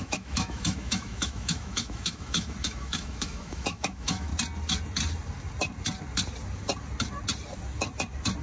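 Metal spatula striking and scraping a large metal wok in quick, regular strokes, about three or four a second, as egg fried rice is stir-fried, over a low steady rumble.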